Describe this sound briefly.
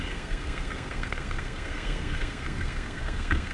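Bicycle rolling along a gravel path: a steady low rumble of tyres on gravel and wind on the microphone, with a few faint clicks.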